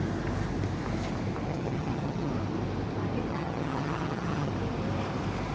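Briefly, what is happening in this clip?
Wind on the microphone and water rushing past the hull of a harbour ferry under way, over a steady low drone from the boat.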